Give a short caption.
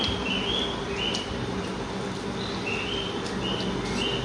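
A small bird chirping in the background in many short, high chirps, over a steady low hum, with a few faint clicks.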